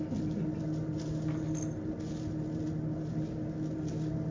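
Kittens scrambling and pawing in a wicker basket on a cloth sheet: light, scattered rustles and scratches over a steady low hum.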